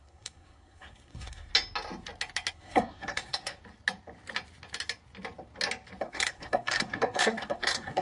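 Ratchet wrench with a deep 14 mm socket clicking in quick, uneven runs as it spins an exhaust manifold nut off its stud, starting about a second in.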